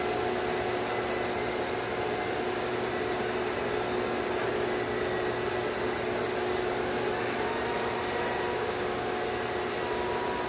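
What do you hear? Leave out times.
RIDGID shop vacuum and the hose-connected long-reach drywall sander running steadily, with dust being pulled off a popcorn ceiling being sanded. A steady, unbroken whining hum, a few of its tones drifting slightly in pitch.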